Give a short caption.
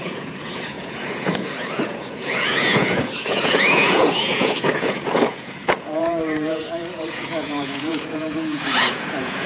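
Battery-electric Losi LMT radio-control monster trucks racing on a dirt track: the motor whine rises and falls in pitch as they accelerate and let off, over tyre and dirt noise, with a few sharp knocks along the way.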